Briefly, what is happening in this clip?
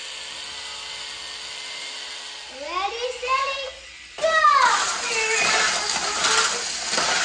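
A push-to-charge toy race car's motor whining steadily.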